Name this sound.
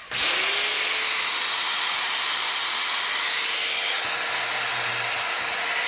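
power saw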